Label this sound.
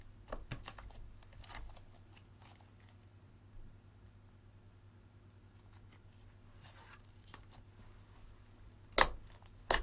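slime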